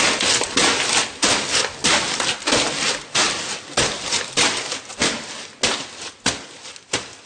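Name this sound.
percussion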